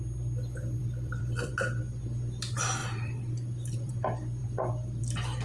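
Drinking from a glass: faint gulps, a breathy exhale about three seconds in, then two light knocks of the glass on the table about half a second apart, over a steady low hum.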